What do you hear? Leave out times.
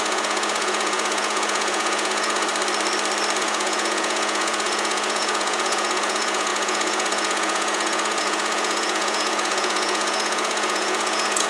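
Film projector running: a steady mechanical clatter with a constant hum underneath.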